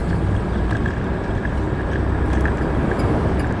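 Steady wind and road rumble while riding a Ninebot electric scooter through street traffic, with a faint steady high tone running under it.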